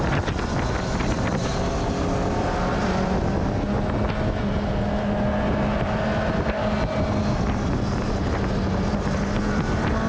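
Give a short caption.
Kawasaki ZX-9R inline-four engine running at moderate revs under heavy wind rush on the bike-mounted camera.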